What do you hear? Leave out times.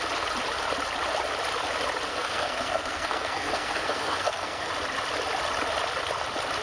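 Shallow rocky stream rushing and splashing over stones in small cascades: a steady, unbroken rush of water.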